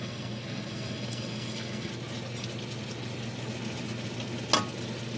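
Beef bulgogi with baby octopus and bean sprouts sizzling in a frying pan as it is stirred and lifted out with utensils, over a steady low hum. About four and a half seconds in, a utensil clinks sharply against the dishware.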